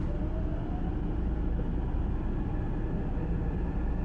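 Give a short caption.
Running sound inside a Hankyu 9000 series train car.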